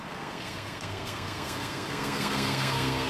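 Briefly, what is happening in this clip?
Roadside street-food stall ambience: steady traffic noise with a few sharp clinks of dishes and utensils.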